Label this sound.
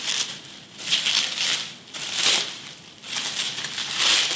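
bubble wrap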